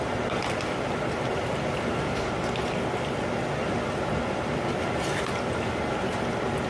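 Macaroni and thick cheese sauce being stirred in a disposable aluminium foil pan: wet squishing of the pasta, with a few sharp clicks of the utensil against the foil, twice near the start and once more later, over a steady background noise.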